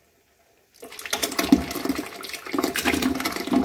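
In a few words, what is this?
pouring sauce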